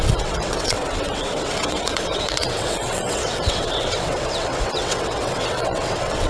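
Small wood-carving knife whittling a thin stick of green wood, with faint scraping and a few short sharp clicks of the blade cutting, the clearest cluster about two seconds in. Steady outdoor background.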